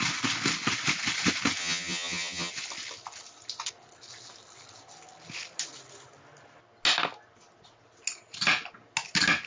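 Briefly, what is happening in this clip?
Kitchen prep sounds: a run of sharp taps and clicks from food, utensils and containers handled on a wooden cutting board and a glass bowl.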